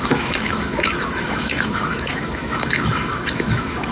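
A person chewing a mouthful of food close to the microphone, with irregular wet smacks and clicks of the lips and tongue.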